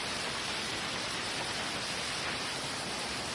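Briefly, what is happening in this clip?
Top Fuel dragster's supercharged nitromethane V8 running steadily during a warm-up, so loud that the phone microphone overloads into an even hiss.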